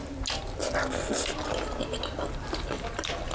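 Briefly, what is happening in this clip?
A person chewing and biting food close to the microphone, with scattered wet smacks and clicks.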